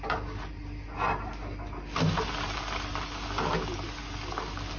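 A pancake frying in a pan: a few soft spatula scrapes, then a sharp clack about two seconds in, after which a steady sizzle goes on.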